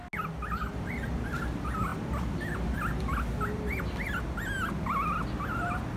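Young Pomeranian puppy whimpering: a quick run of short, high-pitched cries that rise and fall, two or three a second, starting just after a brief gap near the start.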